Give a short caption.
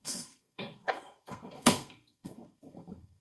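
Hoist chain and engine block being lowered into a car's engine bay: scattered light metal clicks and ticks.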